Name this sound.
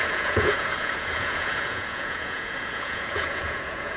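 weir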